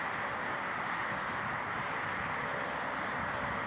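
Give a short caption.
Fighter jet's engine at takeoff power as the jet rolls and lifts off, a loud, steady rushing jet noise.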